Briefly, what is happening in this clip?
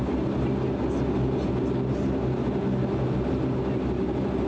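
Steady cabin drone of a DHC-8 Q400's Pratt & Whitney PW150A turboprops and propellers running at an even, low setting, heard from inside the cabin, a deep hum with several steady low tones and no change in power.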